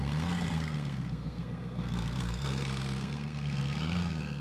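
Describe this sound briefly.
Audi R8 V8 with a GT3 center-exit exhaust rumbling at low speed while pulling away, with several short throttle blips that rise and fall.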